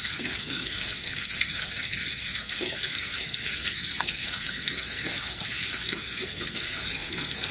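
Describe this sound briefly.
Steady rushing hiss, like running water, unchanging throughout, with a few faint soft knocks.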